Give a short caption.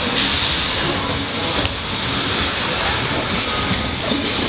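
Steady noise of a busy grappling room.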